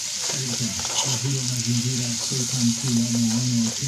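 Meat, onions and tomatoes sizzling as they fry in an aluminium pot, with a low steady hum underneath from about a second in.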